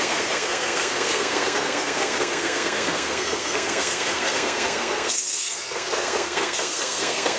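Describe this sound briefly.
Freight train's covered hopper cars rolling past at close range: a steady rush of steel wheels on rail with clickety-clack over the rail joints.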